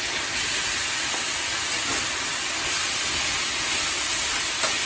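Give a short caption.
Ground beef sizzling steadily as it browns in a skillet, with the scrape of a spatula stirring it and a dozen or so sharp clicks where the spatula knocks against the pan. The meat is nearly cooked through.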